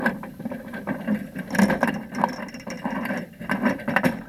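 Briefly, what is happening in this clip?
Chain-link fence wire being worked by hand: irregular small clicks, taps and scrapes of metal mesh as it is twisted and moved, with a couple of brief lulls.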